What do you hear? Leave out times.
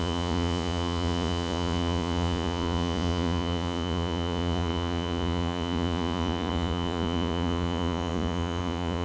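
E2-series Shinkansen train pulling into the station, running past at slowing speed with a whine that falls in pitch as it decelerates.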